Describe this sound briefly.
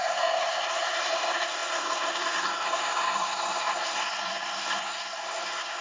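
Electric-powered NH-90 scale model helicopter in flight: a steady high whine from its electric motor and 1.85 m rotor, several held tones with a strong hiss on top.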